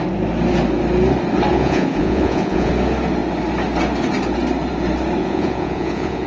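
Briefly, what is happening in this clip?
Backhoe loader's diesel engine running under load as its front bucket pushes and spreads gravelly subbase material, the low engine note rising and falling with the load, with a few knocks of stone and steel.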